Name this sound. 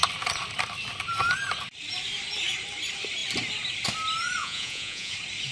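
bird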